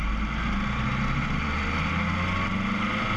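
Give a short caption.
Motorcycle engine running while riding, heard from the bike, with wind noise on the microphone; the engine pitch rises briefly several times with the throttle.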